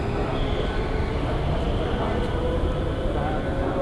Xinpu Station, New Taipei City - in the MRT station